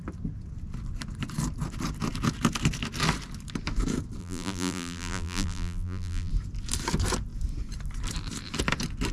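Knife cutting and scraping through a Sergeant Baker fish on a plastic cooler lid, the flesh tearing as the fillet is worked free, in an uneven run of small scrapes and clicks.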